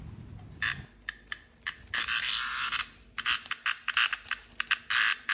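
A hand-held adult Meimuna mongolica cicada giving a harsh buzz in bursts: a few short ones, one longer buzz about one and a half seconds in, then rapid pulses about four a second. This is the squawk a cicada gives when it is handled.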